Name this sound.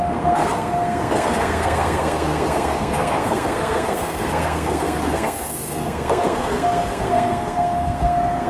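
level crossing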